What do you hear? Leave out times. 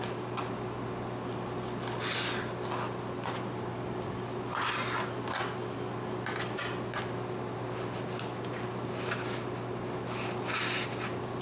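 Kitchen knife cutting raw chicken thigh on a cutting board: irregular short knocks and scrapes of the blade against the board, over a steady low hum.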